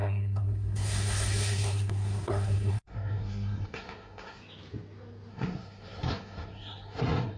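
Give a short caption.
Eggs clicking against each other and the plastic box as they are set in one by one, with a plastic bag crinkling now and then and a steady low hum underneath.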